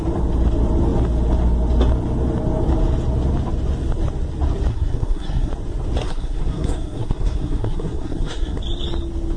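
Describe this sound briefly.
Long-distance double-deck coach running steadily, a low engine rumble with slight shifts in pitch and scattered small clicks and rattles.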